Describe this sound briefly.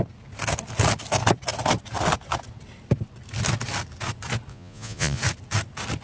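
A cleaver scraping the skin off long green gourds and cutting through them on a wooden chopping board, in rapid runs of scraping strokes with short pauses.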